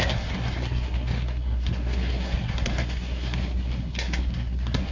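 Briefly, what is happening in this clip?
Crackling of corrugated plastic drain pipe being uncoiled and handled, with footsteps crunching on crushed rock, over a steady engine hum.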